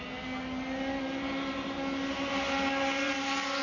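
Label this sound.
race car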